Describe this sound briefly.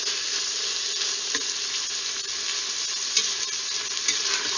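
Mixed vegetables and egg sizzling steadily in hot oil in an Instant Pot's stainless-steel inner pot on sauté, with a spatula stirring and scraping against the steel in frequent short strokes.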